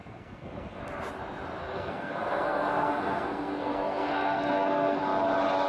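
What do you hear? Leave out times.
Boeing 737-300 jet airliner taking off and climbing past.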